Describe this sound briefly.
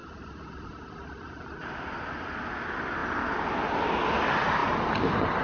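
Two vehicles passing one after the other, each swelling up and fading away.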